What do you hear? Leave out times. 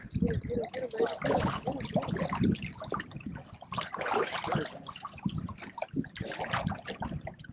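Water lapping and splashing irregularly against the hull of a bass boat on choppy water, with faint low voices in the background.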